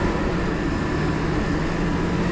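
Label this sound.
diesel truck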